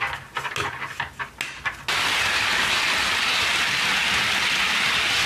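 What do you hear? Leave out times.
HO scale model trains rolling along the track, a steady hiss-like rolling noise.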